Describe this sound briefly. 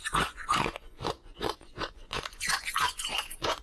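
Hard ice being bitten and chewed right at a close microphone: dense, rapid crunching and cracking.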